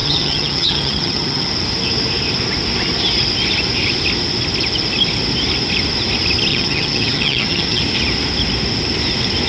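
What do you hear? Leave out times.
Steady high insect drone with scattered short chirps over low, steady background noise.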